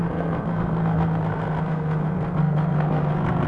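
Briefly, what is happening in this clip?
Rotax 503 two-stroke twin-cylinder engine of an ultralight trike running loud and steady at low power while taxiing. Its pitch dips and picks up again a few times as the throttle is eased and opened.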